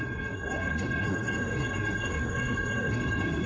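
Loaded freight flatcars rolling past: a steady rumble of steel wheels on rail with regular wheel clicks and a few thin, steady high ringing tones. A train horn starts faintly near the end.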